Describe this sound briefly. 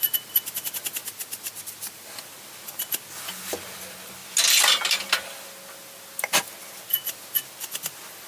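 Brush bristles sweeping over an opened TO-3 transistor can, ticking quickly as they flick loose granules off the silicone gel.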